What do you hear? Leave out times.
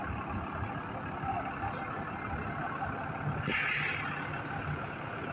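Large coach buses running in a parking lot, a steady engine drone.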